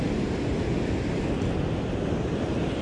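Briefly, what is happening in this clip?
Ocean surf breaking and washing up a sandy beach in a steady, even rush, with some wind on the microphone.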